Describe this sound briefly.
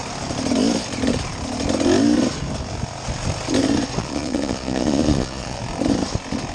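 Dirt bike engine revving up and down over and over as the throttle is worked along a rough trail, with scattered knocks from the bike over the bumps.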